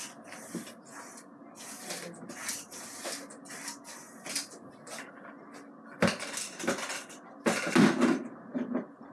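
Scattered light clatter and knocks of dishes and a cupboard as a bowl is fetched, the loudest knocks about five and a half and seven and a half seconds in.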